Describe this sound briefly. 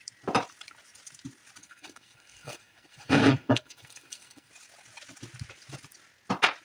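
Paintbrush brushing paint onto a metal snowmobile ski: irregular soft dabs and strokes, with a few louder brush scrapes.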